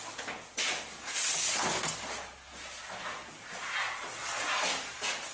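Metal baking trays scraping and knocking as they are slid into a bakery deck oven with a long wooden peel: a few scraping slides with knocks, the sharpest knock near the end.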